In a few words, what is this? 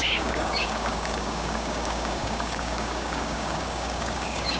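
bird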